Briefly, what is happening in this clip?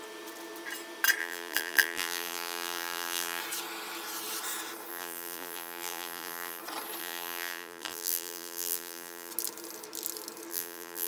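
Steel stove parts clinking and ringing against a steel workbench.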